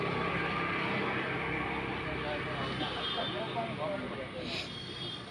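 A steady engine drone that slowly fades over the last few seconds, with faint voices of people in the background and one sharp click about four and a half seconds in.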